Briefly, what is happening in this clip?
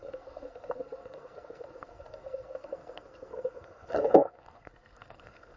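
Muffled underwater sound of the lake picked up by a submerged camera: a steady low hiss with scattered clicks.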